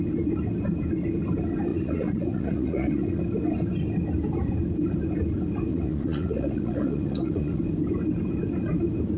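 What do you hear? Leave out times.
Jet airliner cabin noise during the climb after takeoff.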